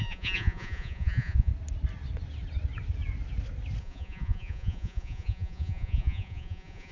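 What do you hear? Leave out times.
Rose-ringed parakeet calling: a few short sharp calls.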